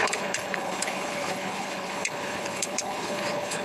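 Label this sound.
plastic parts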